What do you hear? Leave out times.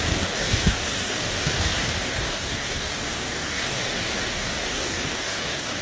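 Heavy wind-driven tropical-storm rain hissing steadily.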